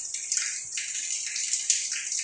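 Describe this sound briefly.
Kittens' claws scratching and scrabbling on a cardboard box: many small quick scrapes and taps over a steady hiss.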